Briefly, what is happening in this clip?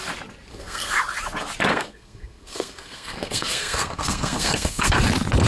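Paper handling: photos rustling and shifting with light clicks.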